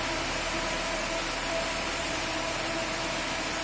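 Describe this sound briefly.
Tandem automatic bus wash (FIRATLINE Compact 5FRC) running: a loud, steady machine hum with several steady whining tones over a hiss of air and water, with the buses' engines idling underneath.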